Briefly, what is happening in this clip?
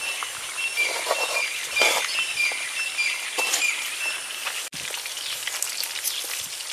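Birds chirping outdoors in short, repeated high notes, with occasional clicks and knocks.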